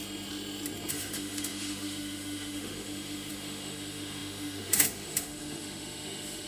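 Sewing machine stitching gently along a seam through fabric: a steady motor hum with light mechanical clicks, and a sharper click about five seconds in.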